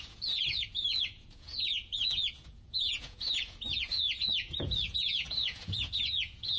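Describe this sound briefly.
A crowd of baby chicks peeping without pause, many high, quick chirps overlapping.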